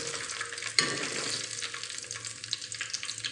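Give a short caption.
Whole spices (cumin seeds, black cardamom, cinnamon) frying in hot oil in an aluminium pot, sizzling and crackling as a ladle stirs them.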